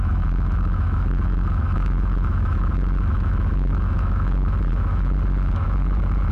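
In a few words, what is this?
boat engine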